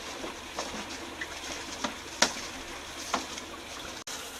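Steady bubbling and trickling of water in fish holding tubs, with a few short sharp knocks and splashes from the fish being handled.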